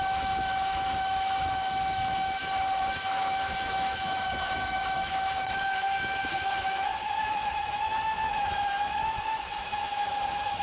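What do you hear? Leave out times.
Metal lathe running with a stack of steel gear blanks in the chuck: a steady high-pitched whine with overtones over a low machine rumble.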